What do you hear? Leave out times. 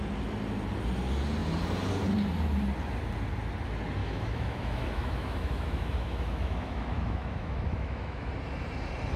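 Road traffic running past on a busy street, a steady rumble of vehicle engines and tyres.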